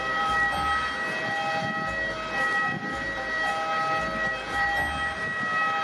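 Steady high-pitched turbine whine from a parked Airbus A320neo airliner, with gusts of wind buffeting the microphone in a snowstorm.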